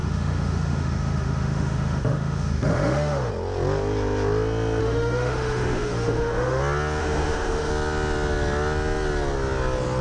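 Yamaha FZ-07's 689 cc parallel-twin engine revved for a wheelie. The revs swoop down and back up about three seconds in, then climb and are held high while the front wheel is up, dropping off shortly before the end.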